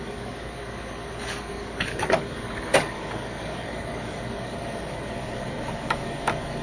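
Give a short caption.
Scattered sharp clicks and knocks from parts of an HP Officejet 7612 printer's plastic casing and its screws being handled while it is taken apart, over a steady background hum.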